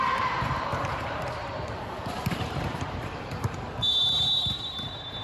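Volleyball referee's whistle blown once, a steady shrill tone of about half a second, about four seconds in, the signal for the server to serve. Before it, players' voices and a volleyball being bounced on the court.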